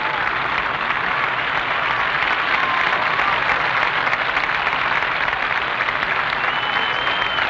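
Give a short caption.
A large golf gallery erupts in a sudden roar of cheering and applause as a birdie putt drops on the final green.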